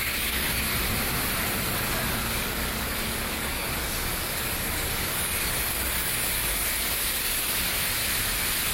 Yangmei - rainy day
Standing on the roadside, In front of the beverage shop, Traffic Noise, Sony PCM D50 + Soundman OKM II
Dàchéng Road, 楊梅鎮 Taoyuan County, Taiwan